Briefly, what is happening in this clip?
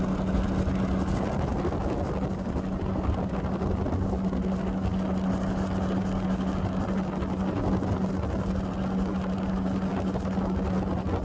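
Aircraft engine drone in flight: a steady loud hum with a constant rushing noise over it.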